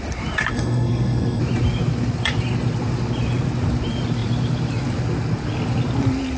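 Portable twin-tub washing machine's electric motor humming steadily, starting just after a sharp click, with a second click a couple of seconds later; near the end the hum shifts to a slightly higher tone. Birds chirp faintly.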